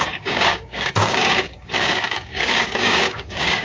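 Coins rattling and jingling inside an orange plastic coin bank as it is shaken in repeated bursts, with coins spilling out onto cardboard.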